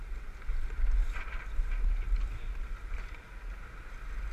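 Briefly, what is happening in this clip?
Land-sailing cart running fast over hard beach sand: heavy wind buffeting on the camera microphone, with a steady higher hum from the moving rig and scattered short clicks and rattles.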